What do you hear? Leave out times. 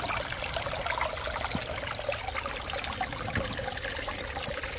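Shallow creek water trickling steadily over rocks, with a few brief sharp clicks and knocks scattered through it.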